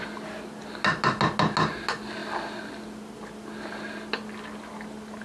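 A plastic spoon knocking against a glass mixing bowl about six times in quick succession, with one more knock a few seconds later, amid the soft sound of stirring a thick mayonnaise-bound ham salad.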